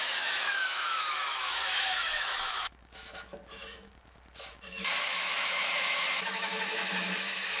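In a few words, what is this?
electric drill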